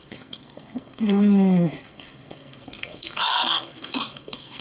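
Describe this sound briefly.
Eating at the table: a spoon and fork click against plates and bowls.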